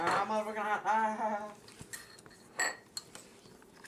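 A metal spoon stirring SpaghettiOs and clinking sharply against a bowl a few times about two to three seconds in. Before that, a drawn-out wordless vocal sound with wavering pitch, the loudest thing here.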